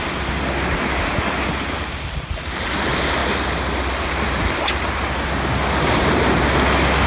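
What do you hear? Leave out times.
Small surf waves breaking and washing up a sand-and-pebble beach.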